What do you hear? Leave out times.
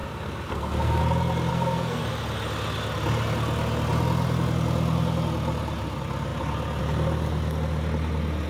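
JCB 3DX backhoe loader's diesel engine working as it scoops and carries a load of earth, its note rising and falling again and again as the loader arm is worked.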